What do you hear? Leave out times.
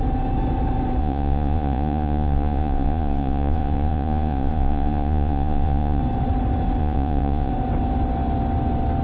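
Brushless motors of an Eachine Nano LR3 3-inch quadcopter whining at a steady pitch over a loud hiss as it flies slowly and descends.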